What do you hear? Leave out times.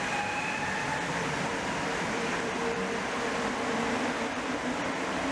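Rubber-tyred Montreal metro trains: an MR-73 pulling out.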